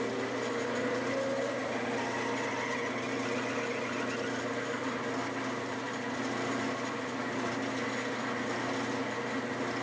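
Metal lathe running at a steady speed with a constant hum and whine from its motor and drive, while a 3/8-inch twist drill is fed into a spinning soft lead blank to counterbore it.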